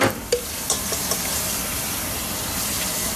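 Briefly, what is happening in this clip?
A metal measuring spoon clinking and scraping against a stainless steel mixing bowl as date sugar is scooped in.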